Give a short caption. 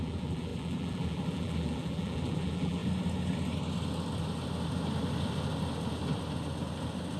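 Kubota DC-105X rice combine harvester running under load as it cuts, a steady diesel drone growing slightly louder.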